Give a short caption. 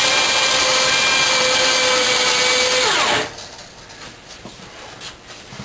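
Corded electric hand drill running steadily under load, turning a steel rod that winds Kanthal resistance wire into a heating-element coil in a wooden jig.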